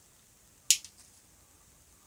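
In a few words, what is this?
brass fret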